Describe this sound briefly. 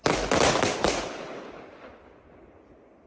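Albert 'Candy Mountain' Z-fan compound firework cake firing: rapid volleys of sharp shots and bursts.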